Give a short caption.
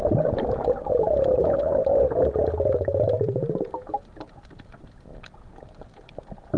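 Muffled underwater sound picked up by a camera held below the surface.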